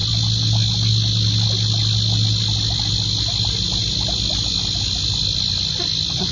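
Steady high-pitched chorus of insects, continuous and unchanging, over a low steady hum.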